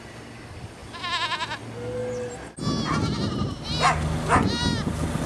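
Goats bleating. There is one wavering bleat, and after a sudden break about halfway through, a louder run of several overlapping bleats.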